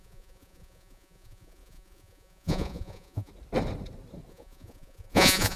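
A low rumble, then two sudden crashing impacts about a second apart, and a louder, longer crash of breaking and shattering noise near the end: a vehicle collision.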